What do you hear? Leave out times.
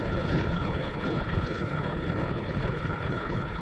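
Motorcycle riding through traffic: engine running under wind rushing over the microphone, with a thin steady tone above.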